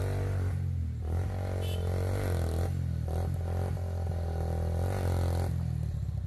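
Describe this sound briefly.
Vehicle engines running loud and close on a rough hill climb, their pitch rising and falling as they labour up the slope.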